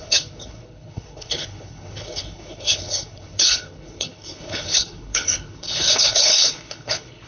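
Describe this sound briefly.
A metal spoon scraping and clinking irregularly against the inside of an aluminium bowl as butter is spread to grease it.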